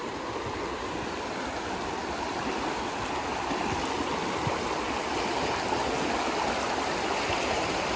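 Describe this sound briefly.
Rushing river water.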